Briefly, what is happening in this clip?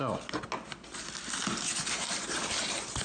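Cardboard shipping box being opened by hand: flaps pulled back and rustling, with scraping and a few sharp knocks against the cardboard.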